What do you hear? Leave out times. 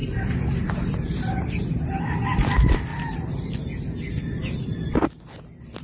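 Outdoor rural ambience: a steady high-pitched insect drone over low background noise, with faint bird calls, likely chickens, and several sharp knocks scattered through it.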